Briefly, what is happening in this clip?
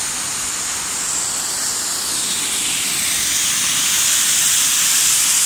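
Water rushing down a small stone cascade in a steady, hissing splash.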